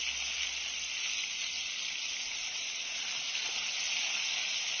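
Flour-dusted fish pieces frying in hot fat in a frying pan: a steady sizzle.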